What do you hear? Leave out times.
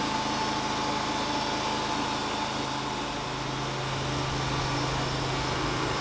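Wood-Mizer portable band sawmill running, a steady engine-driven noise.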